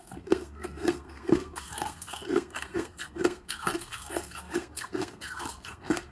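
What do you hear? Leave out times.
Hard ice being chewed in the mouth.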